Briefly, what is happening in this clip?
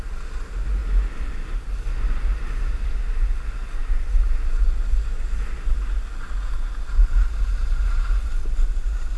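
Wind buffeting the microphone of a camera moving downhill, a steady low rumble, with a faint hiss of sliding over packed snow.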